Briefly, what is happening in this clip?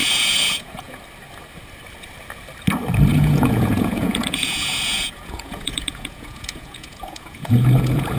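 Open-circuit scuba regulator breathing underwater, in a slow regular cycle.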